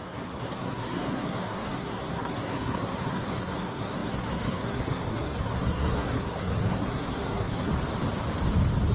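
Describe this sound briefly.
Steady rain in a thunderstorm.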